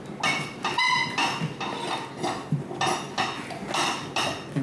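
Rubber tire bead scraping and squeaking against the wheel rim as it is forced onto the wheel on a manual tire changer, with a sharp squeak about a second in, and metal clinks and knocks from the changer. The tire is a stiff, tight fit on the wheel.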